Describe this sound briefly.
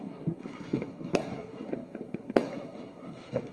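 Fireworks going off all over a city.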